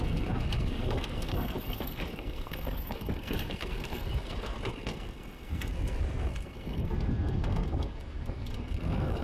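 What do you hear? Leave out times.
A downhill mountain bike rattling and clattering over a rough dirt trail at speed, with a steady rumble and many sharp knocks from the bike.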